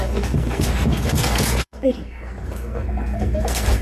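Heavy cream sloshing in a glass jar shaken hard by hand, a fast run of sloshes and knocks. It cuts off abruptly about two seconds in, stays quieter for a while, and the shaking sounds come back near the end.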